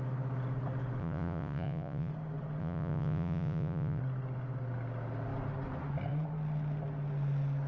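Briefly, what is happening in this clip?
1997 SVT Cobra's 4.6-litre DOHC V8 running through a BBK off-road X-pipe and Flowmaster 40 series mufflers, heard from inside the cabin while driving. Its note rises steadily under throttle and drops sharply several times as the five-speed manual is shifted.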